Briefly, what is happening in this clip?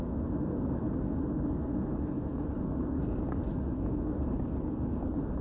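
Steady low rumble of a vehicle driving at highway speed, engine and tyre noise heard from inside the cab.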